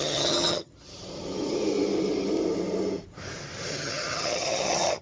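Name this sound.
snake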